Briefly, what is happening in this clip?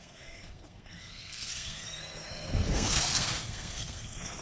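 Remote-control Vaterra Halix monster truck driving on a wet street and through puddles: the motor whine rises and falls with the throttle under a hiss of tyres and water spray. The sound swells loud several times as the truck passes.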